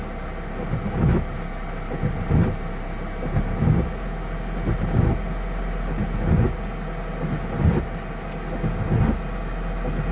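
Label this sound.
windscreen wiper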